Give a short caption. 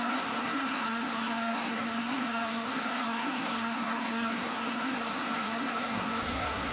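Mixer-grinder motor with a stainless steel jar running at full speed, blending mint leaves with lemon juice, sugar and water, with a steady whine.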